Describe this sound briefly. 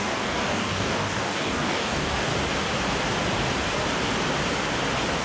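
Fast, swollen stream rushing and churning as white water over rocks and a low ledge in a stone channel: a steady, unbroken rush of water.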